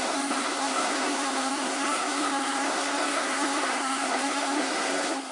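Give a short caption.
Alfawise X5 robot vacuum running: its suction fan and brushes make a steady whine.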